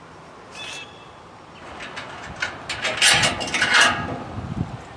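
Steel parts of a sawmill trailer's frame and log loader clanking and rattling as they are handled by hand: a quick run of metal clicks and knocks from about two seconds in, loudest around three to four seconds, then dying away.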